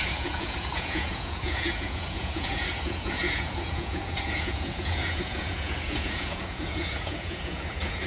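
Chiemseebahn's 1887 steam tram locomotive working along the track with its carriages: a slow, even beat of exhaust puffs over a heavy low rumble of the running train.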